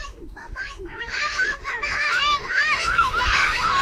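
Many young children's voices at once, talking and calling out together, growing louder and busier toward the end.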